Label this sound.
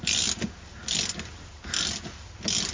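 ratchet wrench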